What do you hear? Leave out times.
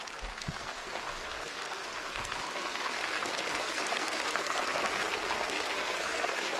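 Shallow stream trickling and splashing over stones.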